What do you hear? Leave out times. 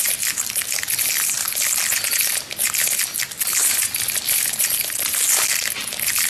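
Dense, continuous crinkling and crackling: many small clicks in quick, irregular succession, rising and falling in loudness. It is a live-mixed, manipulated sound-art texture.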